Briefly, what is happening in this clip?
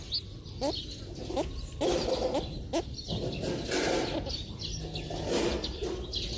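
Yard birds calling: short low calls at irregular intervals.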